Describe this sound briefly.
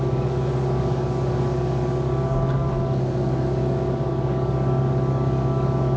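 Kubota KX057-4 mini excavator's diesel engine running steadily at work speed, with a few faint knocks and clicks from the machine as it clears sticks and grades dirt on the trail.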